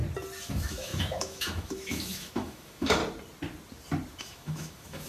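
Carrot cake batter sliding and plopping out of a tipped stainless-steel mixing bowl into a lined baking pan, with irregular scrapes and light knocks against the metal bowl.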